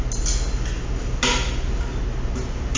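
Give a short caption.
A series of short, irregular knocks, clicks and rustles.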